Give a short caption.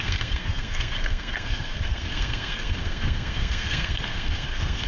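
Mountain bike ridden at speed over a rough trail, heard from a handlebar-mounted action camera: wind buffeting the microphone with a steady rumble, and the bike rattling and clicking over the ground.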